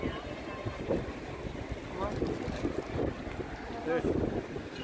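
Busy city-street ambience: a steady rumble of traffic with wind buffeting the microphone, and passers-by talking faintly now and then.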